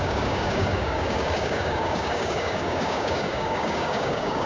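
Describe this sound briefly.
Diesel locomotive air horn on an Amtrak train hauled by GE P42DC locomotives, sounding a loud multi-note chord in long blasts with short breaks as the train approaches.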